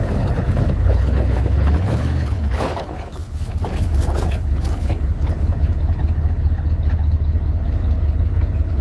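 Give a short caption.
Ford F-150 pickup's engine running hard as the truck pulls forward against a chain to drag scrap culverts off its flatbed.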